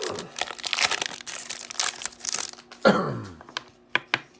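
A foil hockey card pack being torn open and crinkled by hand. About three seconds in, a short voice sound falls in pitch, followed by a few light taps as the cards are handled.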